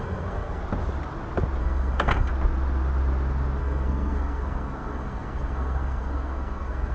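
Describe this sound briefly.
A door being opened and shut.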